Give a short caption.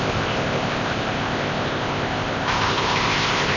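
Mountain waterfall cascading down rock ledges: a loud, steady rush of water, its tone shifting abruptly a few times.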